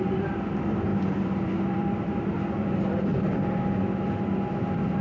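Steady hum and noise inside a Pune Metro train coach, with a few steady low tones from the train's equipment.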